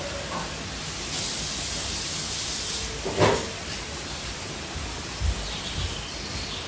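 Steady hiss of room noise, with one short knock about three and a half seconds in and a couple of faint low thumps later.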